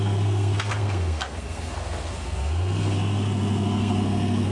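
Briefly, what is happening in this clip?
Off-road rock-crawling rig's engine revving repeatedly under load, climbing and dropping back in pitch many times as it works over rocks, with now and then a sharp knock.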